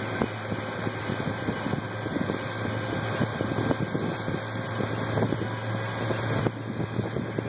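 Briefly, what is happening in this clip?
Motorboat engine running steadily at towing speed, a low drone heard from aboard, with wind buffeting the microphone and the churn of the boat's wake.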